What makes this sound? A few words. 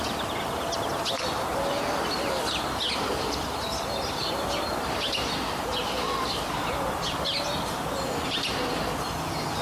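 bird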